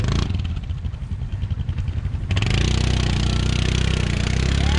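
ATV engine running unevenly with a few knocks, then throttled up hard about two and a half seconds in and held at high revs under a rush of noise.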